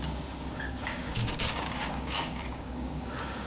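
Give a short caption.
Grilled banana-leaf wrapper and the aluminium foil under it rustling and crinkling as hands peel the leaf open, in scattered short bursts.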